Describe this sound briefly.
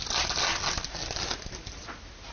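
Foil trading-card pack wrapper being torn open and crinkled.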